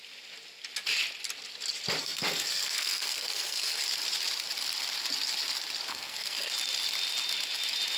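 A big flock of racing pigeons is released together from a transport truck's crates. There are a few sharp knocks about one and a half seconds in. Then a loud, dense whirr of hundreds of wingbeats takes over, sounding like heavy rain.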